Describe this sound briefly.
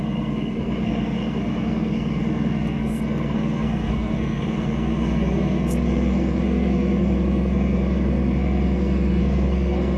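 A pair of MÁV class 418 (M41) diesel-hydraulic locomotives running under power as they pull away, a steady low drone.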